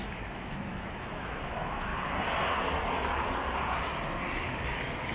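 City street traffic: a steady rush of vehicles passing on a wet road, swelling briefly around the middle as one passes closer.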